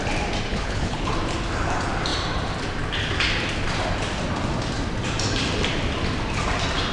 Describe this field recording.
Intérieur de galerie de ce La Coupole, gouttes d'eau et ruissellement dans ces galeries de craie calcaire, à l'acoustique tout à fait particulière. Ces galléries sont pour certaine pas entièrement "coffrées de béton" à la fin de la seconde guerre mondiale. Original recording, sd mix pré6II avec 2xDPA4021 dans Cinela Albert ORTF